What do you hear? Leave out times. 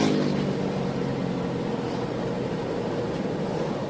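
Steady road and engine noise of a car driving at speed, heard from inside the car.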